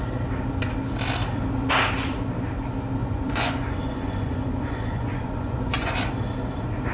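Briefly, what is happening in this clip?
A metal spoon and pan knock and clink against a plate as chili is spooned onto hot dogs.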